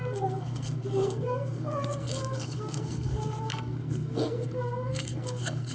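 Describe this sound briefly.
Cardboard toilet-paper-roll rings clicking and crinkling as they are pressed and fitted together into a ball, with a steady low hum and a soft wavering tune underneath.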